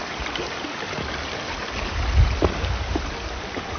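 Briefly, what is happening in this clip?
A rainforest creek running: a steady rush of flowing water, with a few short low thumps.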